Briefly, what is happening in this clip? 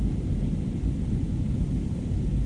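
Jet airliner cabin noise: the steady low din of the engines and the airflow over the fuselage, heard from a window seat, with no change throughout.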